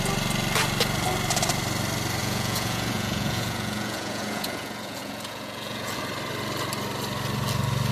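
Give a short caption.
Petrol engine of an Eliet DZC600 overseeder running steadily as the machine is pushed over turf, its blades slitting and scarifying the grass.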